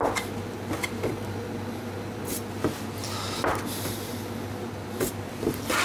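Brioche dough being cut and handled with a metal dough scraper on a wooden worktop: a few soft knocks and rubs, the sharpest knock about three and a half seconds in, over a low steady hum.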